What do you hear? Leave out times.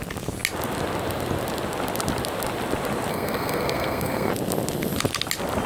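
Flames burning on toy model cars.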